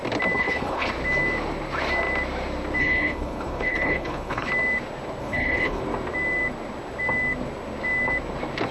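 A car's warning beeper sounding ten evenly spaced short high beeps, a little more than one a second, over the low hum of the SUV's idling engine. Scattered sharp knocks from the car on rough ground come through, the loudest near the end.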